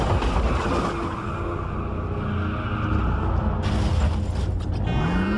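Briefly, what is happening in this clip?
Car engines revving hard, their pitch rising and falling again and again through gear changes, with tyres squealing and skidding.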